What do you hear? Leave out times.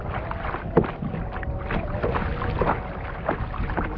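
Lagoon water splashing and lapping against the bow of a plastic kayak as it is paddled along, with irregular splashes from the paddle blades dipping in.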